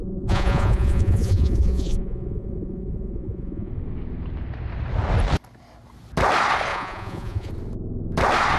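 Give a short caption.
9mm pistol shots.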